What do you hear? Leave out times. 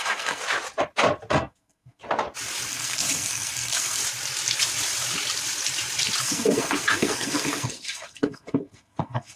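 Dishwashing at a kitchen sink: plastic containers and a plastic cutting board knocking and clattering against the sink, with the tap running in several long stretches.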